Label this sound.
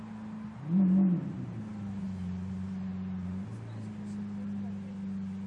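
car engine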